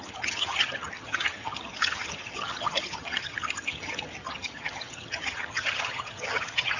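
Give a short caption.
Water trickling and splashing lightly: a continuous, irregular patter of small drips and gurgles.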